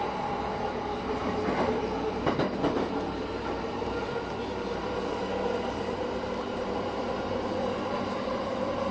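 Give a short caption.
Inside a JR Sobu Rapid Line E217-series electric train picking up speed: a motor whine slowly rises in pitch over the steady rumble of wheels on rail, with a few knocks, gradually getting louder.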